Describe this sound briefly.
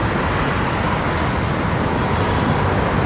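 Twin-engine jet airliner climbing away after takeoff, its engines giving a steady, even noise.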